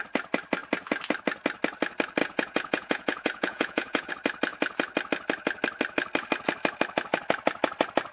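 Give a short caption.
James Maiwald model flame licker (vacuum) engine running steadily on its spirit burner, making a fast, even clacking rhythm of sharp clicks.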